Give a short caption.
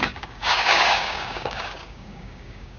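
Foil packet and plastic packaging crinkling and rustling in bursts as it is handled, with sharp clicks and knocks of a plastic food tray.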